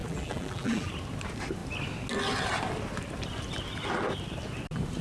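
A long-handled wire strainer scooping boiled meatballs out of a wok of hot water and tipping them into a bamboo basket: quiet splashing and scraping, with one sharp metal clink about two seconds in.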